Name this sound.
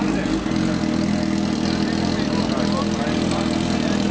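motorcycle engine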